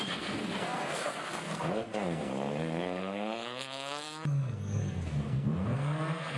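Citroën C2 rally car's engine revving hard, the note dipping briefly and then climbing steadily in pitch as it accelerates. After an abrupt cut about two-thirds of the way in, a second rally car's engine is heard, its revs falling and rising again.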